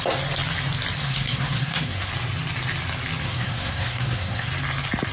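Round cakes frying in oil in a nonstick pan: a steady sizzle, with a few sharp clicks of metal tongs on the pan.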